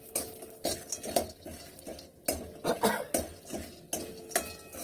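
Metal spoon scraping and knocking against a kadai while stirring vadi, garlic and dried red chillies frying in a little oil: irregular strokes, a few a second.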